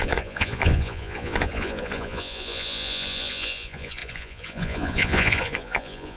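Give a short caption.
Scuba diver breathing through a regulator underwater.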